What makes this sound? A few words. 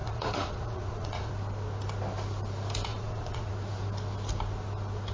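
computer keyboard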